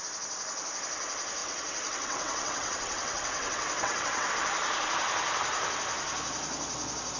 Melnice, Croatia - Sunday Melnice
AKG C414XLS - Blumlein